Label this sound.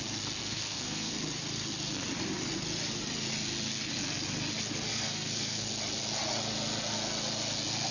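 brush mower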